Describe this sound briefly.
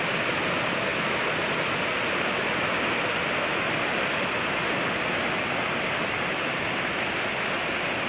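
Steady rush of falling water from a waterfall.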